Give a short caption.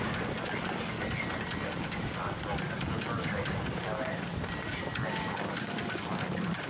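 Hooves of a horse walking on arena footing, an irregular series of soft footfalls, with indistinct voices of people in the background.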